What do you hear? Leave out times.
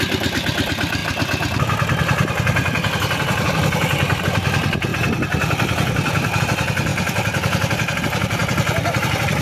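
Two-wheel walking tractor's engine running steadily with a rapid, even putter as it pulls a riding trailer.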